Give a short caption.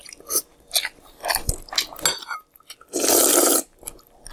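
Close-up eating sounds of a person crunching and chewing Fruity Pebbles cereal in milk: many small crisp crunches.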